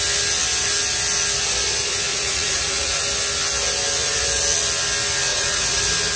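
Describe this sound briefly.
Small cordless electric dog clipper running with a steady buzzing hum while trimming a schnauzer's head and face, with a couple of brief knocks.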